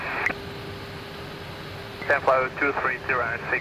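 Cockpit radio voice traffic, thin and narrow like speech over an aviation headset, over the steady air noise of an Airbus A319 cockpit. The talking breaks off about half a second in and starts again about two seconds in, leaving the cockpit hum and a faint steady tone on their own in the gap.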